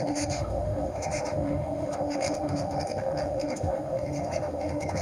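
Pen scratching on paper as a word is handwritten, in quick short strokes, over a faint steady hum.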